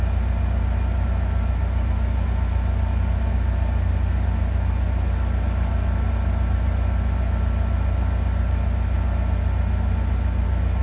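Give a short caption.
Caltrain F40PH diesel-electric locomotive pulling into the platform, its diesel engine droning steadily.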